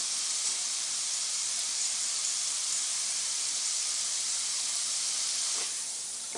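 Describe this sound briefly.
Potato fries deep-frying in hot oil in the wire basket of an electric deep fryer: a steady sizzle with bubbling, the fries nearly done and turning light brown.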